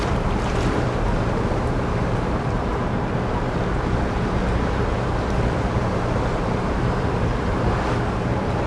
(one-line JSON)
{"title": "lipari castle - above harbour", "date": "2009-10-19 12:10:00", "description": "lipari harbour, 50m above, near old castle", "latitude": "38.47", "longitude": "14.96", "altitude": "6", "timezone": "Europe/Berlin"}